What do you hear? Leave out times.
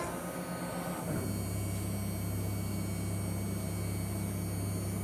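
CNC router spindle milling steel plate with a small endmill: loud cutting noise with several ringing tones.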